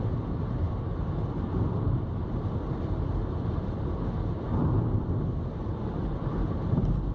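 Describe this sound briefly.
Steady road and tyre rumble with engine hum inside a car's cabin at motorway speed.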